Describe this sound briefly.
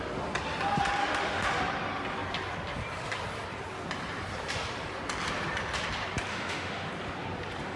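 Ice hockey game in a rink.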